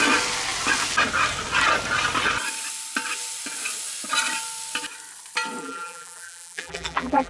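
Metal spatula stirring and scraping across a large aluminium pan in repeated strokes, with dried chillies, curry leaves, garlic and ginger sizzling in hot oil. Faint metallic ringing from the pan comes through in the middle stretch.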